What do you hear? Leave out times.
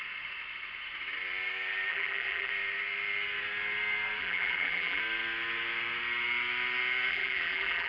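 50cc Yamaha moped's engine pulling under throttle.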